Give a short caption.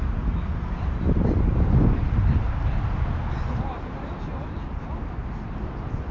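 Outdoor street ambience: wind rumbling on the microphone over distant traffic.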